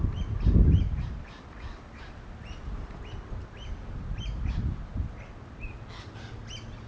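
Eastern rosella giving a string of short, high chirping calls, about two a second. Low rumbles of wind on the microphone come through, the loudest about a second in.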